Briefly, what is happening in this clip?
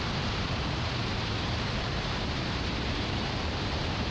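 BRM Citius ultralight's engine and propeller rising to full power as it takes off again after a touch-and-go, with wind rushing over the wing-mounted microphone.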